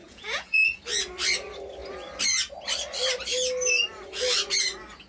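Caged birds calling: a run of short, harsh squawks and chirps over a low, drawn-out cooing.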